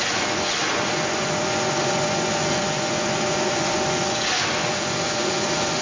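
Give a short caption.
Hammer mill running steadily as it grinds strips of furniture-board waste fed into its hopper: a loud, even whirring rush with a few steady hums in it. It crunches more loudly now and then as pieces are fed in and shattered.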